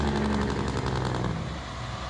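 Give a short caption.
Diesel semi trucks rolling slowly past.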